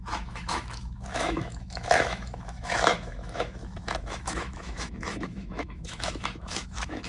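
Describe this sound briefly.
Close-up biting and chewing of a raw green pepper stuffed with hot chillies: irregular, crisp wet crunches as the flesh is bitten and chewed, the first bite the loudest.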